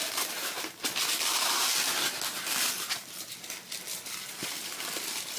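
Packaging crinkling and rustling as an item is unwrapped by hand, loudest for about a second and a half from around a second in, then softer.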